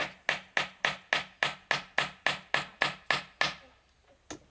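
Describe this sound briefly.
A hammer driving nails into a wooden board: four blows, a short pause.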